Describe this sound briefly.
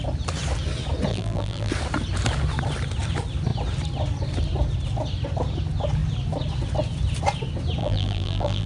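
Chickens clucking, with short calls scattered through and a rapid high chirping that keeps up throughout, over a low rumble.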